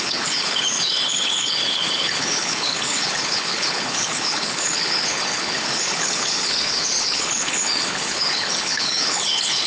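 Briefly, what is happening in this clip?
Steady rush of running water from a forest stream.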